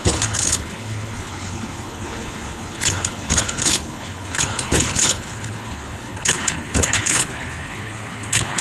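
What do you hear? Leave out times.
Hand-operated dog tag embossing machine stamping a metal tag.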